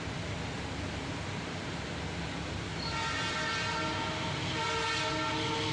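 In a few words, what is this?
diesel railcar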